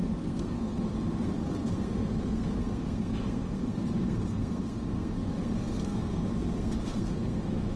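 Airbus A380 cabin noise heard from a window seat during the descent: a steady low rumble of the jet engines and airflow past the fuselage, with a faint steady high tone above it.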